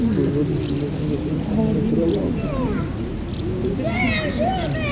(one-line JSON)
{"title": "Lithuania, Tauragnai, at the lake Tauragnas", "date": "2012-08-03 18:25:00", "latitude": "55.44", "longitude": "25.82", "altitude": "172", "timezone": "Europe/Vilnius"}